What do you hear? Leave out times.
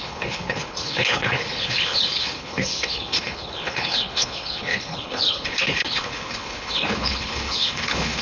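Small birds chirping over and over, with scattered sharp clinks and taps of a wire grill basket against a metal tray as fish fillets are laid into it.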